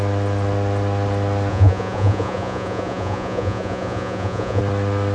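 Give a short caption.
Airboat's engine and air propeller running at a steady speed: a loud, even drone that holds one constant pitch throughout.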